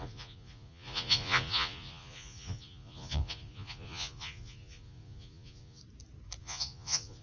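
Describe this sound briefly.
A bushbaby (galago) eating, with many small crisp clicks and crunches of chewing. A few soft thumps come in.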